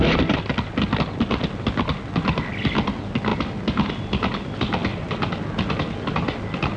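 A rapid, irregular clatter of many sharp clicks, several a second, on a hard surface.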